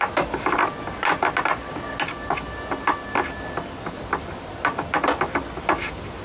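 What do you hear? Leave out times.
Metal spoon stirring a crumbly flour-and-oil dough in a ceramic bowl: faint, irregular quick clicks and scrapes as the spoon knocks and drags against the bowl.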